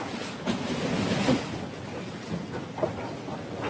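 Low courtroom room noise with faint, muffled murmuring and rustling, and a couple of light knocks near the end.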